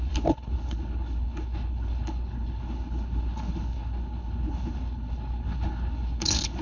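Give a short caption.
Ratchet wrench clicking as a new threadlocked bolt is run into the steering shaft's universal joint.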